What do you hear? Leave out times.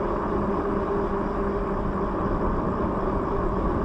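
Riding noise from a Lyric Graffiti electric bike rolling along at speed: steady tyre-on-asphalt noise with wind on the microphone.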